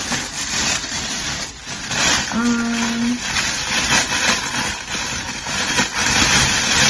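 Clear plastic poly bag crinkling and rustling as it is handled and pulled open around a puffer jacket.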